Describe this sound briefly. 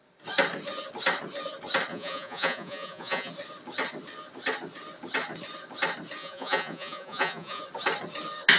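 Epson WorkForce 30 inkjet printer, converted to a flatbed, running a print job: a fast, even train of mechanical clicks from the print-head carriage and feed mechanism.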